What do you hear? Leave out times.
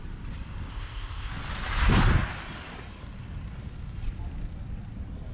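Wind and road rumble picked up by a camera riding low and fast on an RC car.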